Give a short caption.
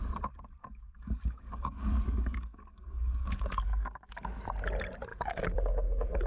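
Muffled underwater sound of a snorkeler swimming, heard through a submerged camera.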